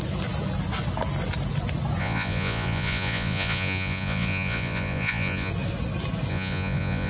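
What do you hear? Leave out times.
Steady high-pitched drone of insects, with a few sharp clicks.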